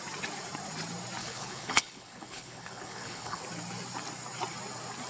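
Outdoor ambience with a steady high-pitched drone and faint scattered rustles and ticks, as of small movements in dry leaves; one sharp click stands out a little over one and a half seconds in.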